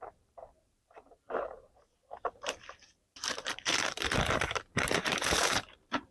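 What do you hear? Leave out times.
Hard plastic toys handled: a string of short clicks and knocks.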